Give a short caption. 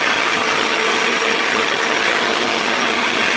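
Airbus A330 airliner's twin jet engines running at low taxi power as it taxis and turns: a steady, even rush of jet noise.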